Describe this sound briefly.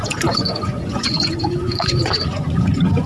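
Sea water lapping and dribbling against the rocks of a breakwater at the waterline, with small splashes and drips.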